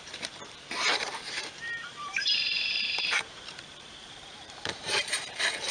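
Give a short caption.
Plastic milk-jug planters being handled close up, giving scattered clicks and crinkles.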